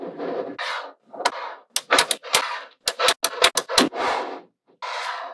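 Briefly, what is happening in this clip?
Small neodymium magnetic balls clicking as they snap onto one another, in quick irregular runs of sharp clicks. Softer rattling of balls shifting against each other fills the gaps between the runs.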